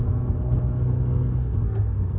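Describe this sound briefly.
Subaru WRX's turbocharged flat-four heard from inside the cabin while driving, under a steady low road rumble. The engine pitch climbs and falls several times as the car is taken through the gears of its manual gearbox.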